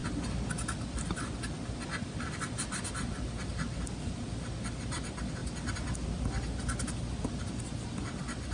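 Blue colored pencil scratching faintly on paper in quick, irregular back-and-forth shading strokes.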